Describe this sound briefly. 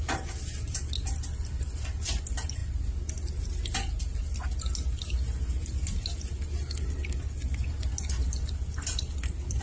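Small water fountain trickling and dripping into its dish, with many short scattered ticks over a steady low hum.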